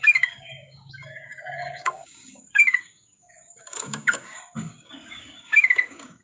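Female yellow-vented bulbul (trucukan) giving short, sharp call notes in four quick bursts, a few seconds apart. This is the female's call to a male, played as a lure to get reluctant males to start singing.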